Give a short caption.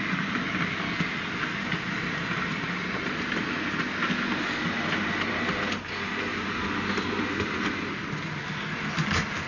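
H0-scale model tram running on its layout track: a steady small-motor whir with occasional sharp clicks of the wheels over rail joints and points.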